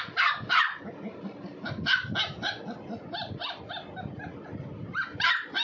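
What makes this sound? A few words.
dog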